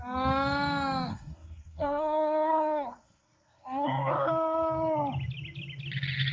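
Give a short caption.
Alpaca calls.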